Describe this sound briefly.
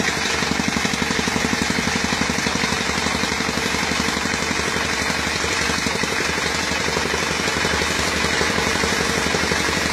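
Petrol tamping rammer (jumping-jack compactor) running at full speed: a rapid, steady pounding of engine and ramming foot.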